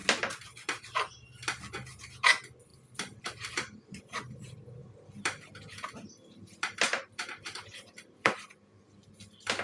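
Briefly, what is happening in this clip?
Kitchen knife slicing parboiled pork belly on a wooden cutting board, the blade knocking on the board in irregular taps and clicks.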